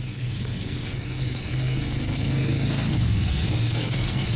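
Butter melting and sizzling softly in a stainless steel pot, a fine hiss that grows a little louder after about three seconds, over a steady low rumble.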